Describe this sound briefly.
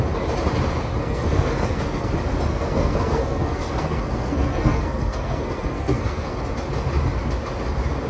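NYC Subway 3 train, R62 cars, running on elevated track, heard from inside the car: a steady low rumble with continuous clickety-clack of the wheels over rail joints.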